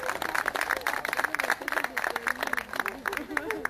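An audience applauding, many hands clapping at once, thinning to scattered claps near the end, with voices talking over it.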